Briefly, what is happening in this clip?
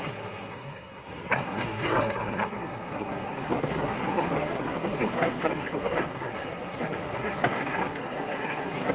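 JCB backhoe loader's diesel engine working under load while its front bucket pushes through a pile of river stones, the stones clattering and grinding against each other and the steel bucket.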